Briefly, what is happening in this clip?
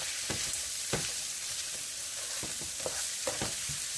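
Chicken strips and turkey bacon sizzling in hot oil in a skillet with vegetables, with a utensil knocking and scraping the pan now and then.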